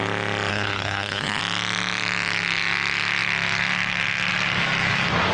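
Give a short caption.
Off-road race truck's engine revving hard as it passes and speeds away.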